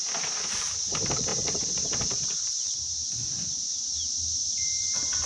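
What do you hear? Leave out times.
Baby chicks peeping faintly while a cardboard chick box is handled and tipped out into pine shavings in a wooden brooder, with rustling and scraping.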